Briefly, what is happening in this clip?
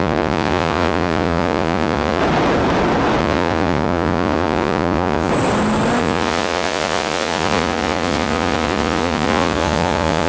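Loud wind noise from the airflow over a camera riding on an EasyStar RC model plane in flight.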